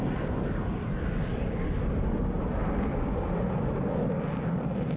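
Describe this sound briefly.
F-16 fighter jet's single jet engine as the aircraft flies a low display pass.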